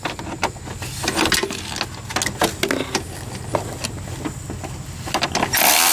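Metal clicks and taps as a ratchet with a socket extension is worked onto a bolt. Near the end a Milwaukee cordless 3/8 ratchet starts running steadily, spinning out a 10 mm bolt.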